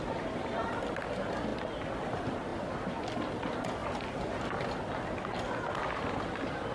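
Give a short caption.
Wooden chess pieces being set down on the board and the chess clock's buttons being pressed during a fast blitz game.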